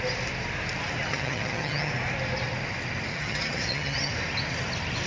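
Outdoor background: a steady high hiss with a low hum beneath, and a few faint short high chirps now and then.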